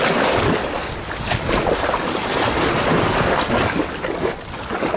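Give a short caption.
Shallow seawater splashing and sloshing around someone wading close to the camera, with wind buffeting the microphone. It comes in uneven swells and splashes rather than a steady rush.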